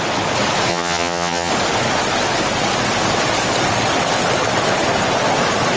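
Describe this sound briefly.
Small snowmelt stream rushing and splashing down a rocky cascade close by: a dense, steady rush of water.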